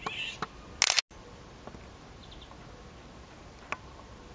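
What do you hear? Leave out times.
Eurasian golden oriole giving short, harsh rasping calls: a softer rasp.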